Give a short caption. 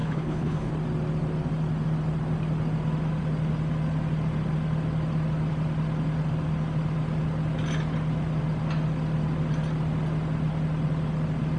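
Kubota skid steer's diesel engine running steadily while it pulls a tractor out backwards.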